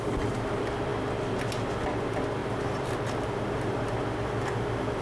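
A steady machine hum, with a few faint light clicks from handling the thin wires of a motorcycle LED strip kit.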